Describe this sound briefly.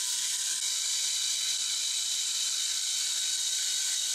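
Cordless rotary tool spinning a brass wire wheel against a steel lathe chuck and its jaws to strip rust: a steady high whine with a scratchy brushing noise.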